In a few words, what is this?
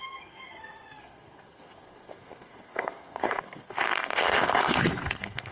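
knife impact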